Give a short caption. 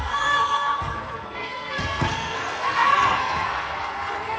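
Volleyball being struck and bouncing on a gym's hardwood floor, repeated thuds through a rally, with players' calls and spectators' voices around it, all echoing in a large gymnasium.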